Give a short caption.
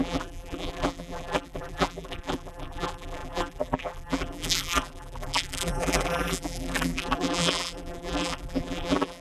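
A person biting and chewing a big chunk of refrozen freezer frost ice: continuous dense crunching and crackling.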